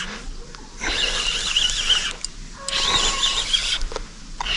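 Spinning reel being cranked in short bursts of about a second each, winding in line with a hooked zander on the end.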